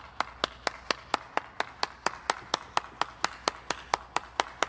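One person clapping hands in a steady, even rhythm of about four to five claps a second.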